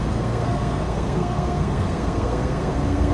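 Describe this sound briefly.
Meitetsu 6000 series electric train running.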